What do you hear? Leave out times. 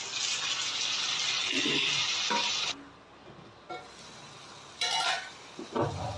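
Chopped tomatoes sizzling in hot butter and onions in a kadhai as they are tipped in and stirred with a wooden spatula.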